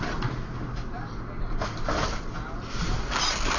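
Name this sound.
card pack wrapper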